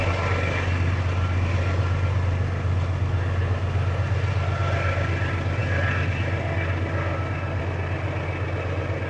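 Canadian Pacific GE AC4400CW diesel locomotive with its V16 engine running, a steady low drone.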